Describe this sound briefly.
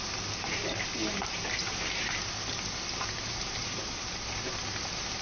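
Battered pork chops deep-frying in hot oil in a pan: a steady sizzle with scattered crackles and pops.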